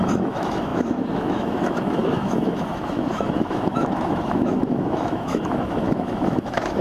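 Dirt bike engine running steadily while riding along a gravel trail, with wind buffeting the microphone.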